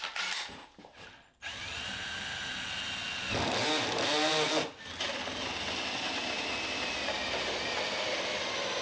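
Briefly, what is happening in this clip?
Cordless drill driving a 2 1/4-inch hole saw through the thick polyethylene wall of an RV holding tank.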